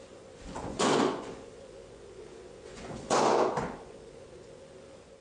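Two wushu outside crescent kicks, each a short swish of the leg ending in a sharp slap as the foot meets the open palm held out at shoulder height, with a brief echo after each slap; they come about two seconds apart.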